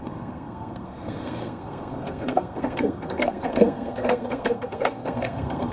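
A short aerosol hiss of penetrating oil being sprayed about a second in. Then comes fast, irregular metallic clicking and rattling as the lawn mower's rusted drive linkage is worked back and forth by hand.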